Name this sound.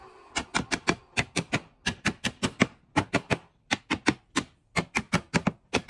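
hammer tapping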